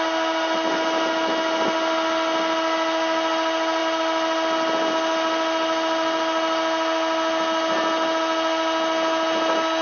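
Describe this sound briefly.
Air compressor running with a steady whine and a high hiss.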